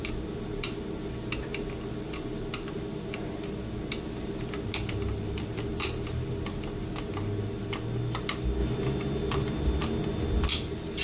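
Light, irregular clicks and taps of hands handling the rubber mask and small objects on a table, over a steady low hum, with a few louder clicks near the end.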